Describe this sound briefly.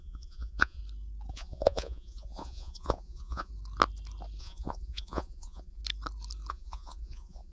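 Close-miked bites and crunchy chewing of a hard, pale bar, heard as clusters of sharp cracks and crunches with quieter stretches between, over a steady low hum.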